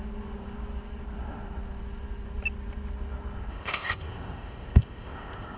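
A short camera-shutter sound from the DJI RC controller as it takes a 48-megapixel photo, about four seconds in, followed by a single sharp click, over a faint steady hum.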